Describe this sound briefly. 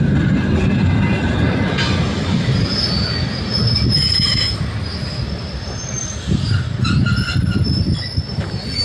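ER2K electric multiple unit pulling out along the platform: a low steady rumble of the cars rolling.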